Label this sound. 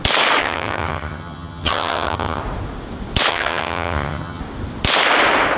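pistol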